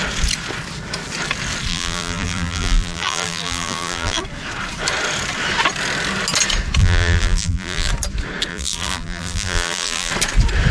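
A climber working up the steel-cable handline on bare granite: scattered sharp clicks, scuffs and metallic knocks from shoes, hands and gear against the cables and rock. Gusts of low rumbling wind noise hit the microphone twice, in the second half.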